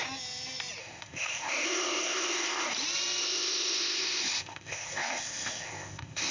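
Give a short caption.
Small electric gear motors of a Huina remote-control toy excavator whining as the arm and bucket work in the dirt. The pitch steps up and down as each motion starts and changes, and the whine cuts out briefly several times between moves.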